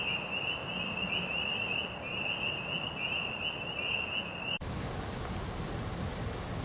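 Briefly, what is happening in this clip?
Insects chirping in a steady, rapidly pulsing high trill over faint outdoor background noise.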